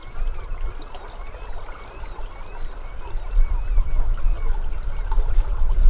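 River water rushing steadily over a strong low rumble.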